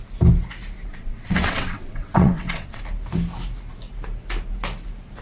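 A deck of cards being shuffled by hand: a few soft knocks, a short rustling riffle of the card edges, and light ticks of cards sliding together.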